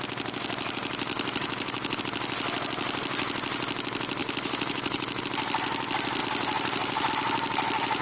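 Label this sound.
paintball gun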